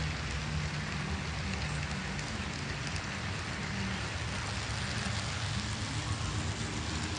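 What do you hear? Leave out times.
HO scale model freight train running past, pulled by CP F7 A and B diesel units: a steady rumble of metal wheels on the rails with a low, even hum.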